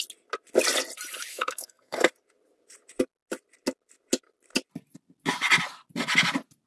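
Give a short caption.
Raw fish fillets being rinsed by hand in a stainless steel bowl in a sink: tap water runs in two short spells, with irregular splashes and handling noises in between.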